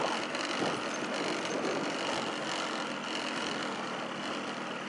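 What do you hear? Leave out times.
Engine of the vehicle carrying the camera running steadily as it drives along a rough dirt road, with road noise and jolts from the uneven surface.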